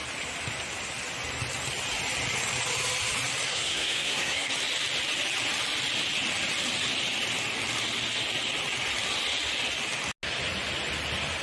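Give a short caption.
Model electric trains running on metal track: a steady rushing whir of wheels and motors.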